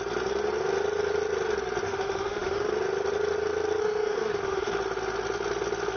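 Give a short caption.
1973 Chrysler 70 hp three-cylinder two-stroke outboard motor running.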